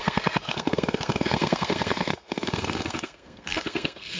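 Airsoft rifle firing on full auto: a rapid, even stream of shots in two long bursts, the first about two and a half seconds long and the second shorter, ending about three seconds in.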